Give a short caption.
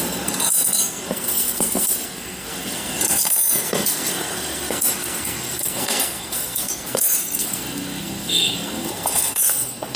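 Steel combination and open-end wrenches clinking against each other and tapping on a wooden tabletop as they are picked up and laid out in a row: scattered metallic clinks, a few of them ringing briefly.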